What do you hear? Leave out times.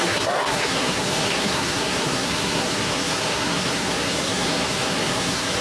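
Steady rush of flowing water in a spring-fed river bathing pool.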